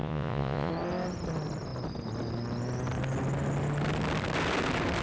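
Car engine accelerating hard, its pitch climbing over the first second and then holding steady as it keeps pulling. A loud rush of wind on the microphone builds up from about four seconds in as the speed rises.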